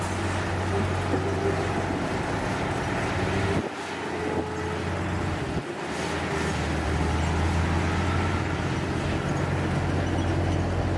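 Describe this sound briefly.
Heavy diesel earthmoving machinery running with a steady low drone, broken several times by abrupt short gaps where the sound cuts and resumes.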